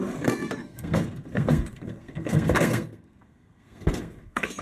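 Metal tools and wooden handles knocking and clattering together as hands rummage through a wooden toolbox, followed near the end by a knock and a couple of short ringing metal clinks as a metal grinder part is pulled out.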